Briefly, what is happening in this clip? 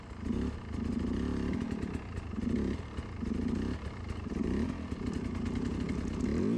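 Dirt bike engine picked up by a helmet-mounted camera while riding off-road.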